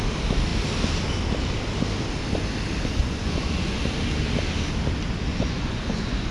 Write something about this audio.
Soundscapes > Urban
20250513 0916 city walk phone microphone
atmophere, field, recording